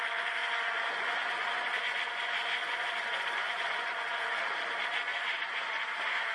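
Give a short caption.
Quadcopter drone's electric motors and propellers whining steadily in flight, heard from a camera mounted right under the rotors.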